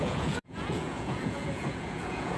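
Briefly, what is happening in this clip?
Moving passenger train heard from an open coach doorway: the wheels running over the rails with rushing wind.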